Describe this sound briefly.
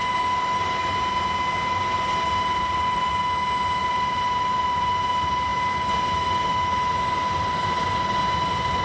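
Aircraft engine noise heard from inside the cabin in flight: a steady, high-pitched turbine whine over a constant rushing noise.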